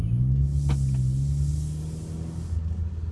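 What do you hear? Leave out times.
Car engine and exhaust heard from inside the cabin.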